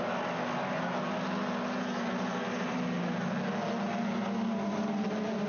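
A pack of four-cylinder dirt-track race cars running at speed, several engines sounding at once in overlapping pitches, loud and steady.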